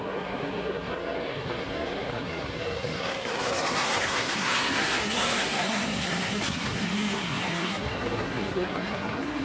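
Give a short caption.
Fighter jet engines, F-16 Fighting Falcons among them, heard in flight as the jets pass and climb away: a steady rush of jet noise that changes abruptly several times as one pass gives way to another.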